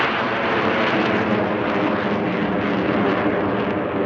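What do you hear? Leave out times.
Steady jet noise from a formation of F/A-18 Super Hornet fighter jets flying overhead: a wide rushing sound with a faint engine hum beneath it.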